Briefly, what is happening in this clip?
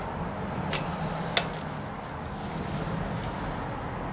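A tape measure and a wooden board being handled: a few sharp clicks.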